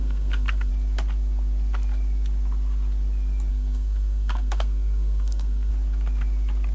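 Computer keyboard keystrokes: scattered, irregular taps as a word is typed, over a steady low hum.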